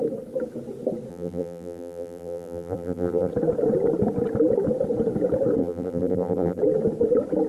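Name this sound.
scuba bubbles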